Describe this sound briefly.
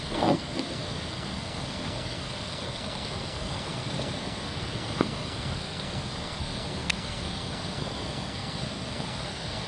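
Steady rushing outdoor noise, like flowing water.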